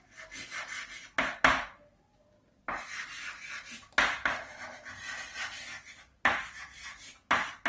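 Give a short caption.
Handwriting: a run of short, irregular scratching strokes of a writing tool on a writing surface.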